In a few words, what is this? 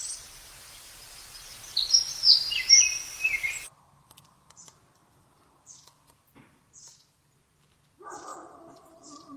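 birds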